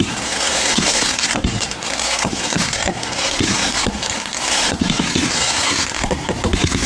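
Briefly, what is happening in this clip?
Aerial fireworks display.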